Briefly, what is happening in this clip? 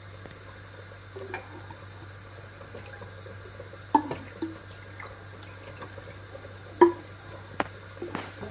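Scattered clinks and taps of a metal spoon and a plastic bottle against a small ceramic ramekin on a countertop, with a little liquid poured in.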